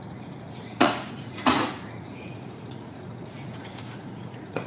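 Metal cutlery clattering in a kitchen drawer's utensil tray as a hand rummages for a utensil: two loud rattles about a second in, then a few light clinks near the end.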